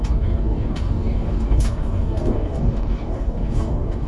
wed 06.08.2008, 12:40am
very fast ICE train cologne direction frankfurt. mother feeds baby, which is almost falling asleep but makes funny smacking sounds while eating.
6 August